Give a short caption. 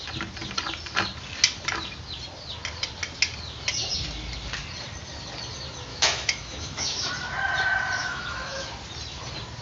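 Small animals rustling through grass, with scattered clicks throughout.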